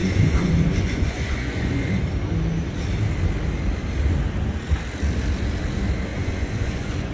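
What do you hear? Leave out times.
Street traffic noise: a steady low rumble of passing cars.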